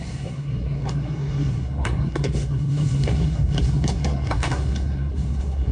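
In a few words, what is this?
hum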